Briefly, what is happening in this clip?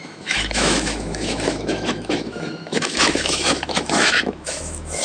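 Cardboard box and foam packing inserts rustling and scraping as they are handled.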